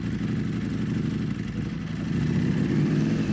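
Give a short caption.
Ducati Panigale V4's V4 engine, on an aftermarket exhaust, idling steadily.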